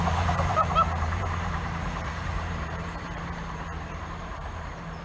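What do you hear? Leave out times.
East Midlands Trains Class 222 Meridian diesel unit running away down the line, its engine hum and wheel noise fading steadily.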